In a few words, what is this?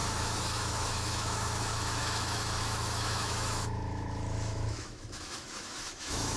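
airbrush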